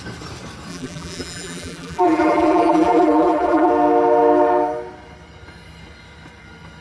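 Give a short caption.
MBTA commuter rail diesel train sounding its horn as it comes through.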